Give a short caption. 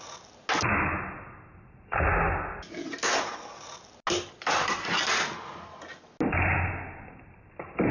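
Fingerboard tricks on a desk rail and a wooden ledge: the small board's wheels roll across the wood, and the board clacks and snaps sharply as it pops, lands and hits the obstacles, many times over. The sound changes abruptly several times where short clips are cut together.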